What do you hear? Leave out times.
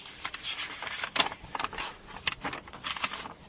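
Sheets of paper rustling and sliding against each other as a stack of drawings is leafed through by hand, in many short irregular scrapes.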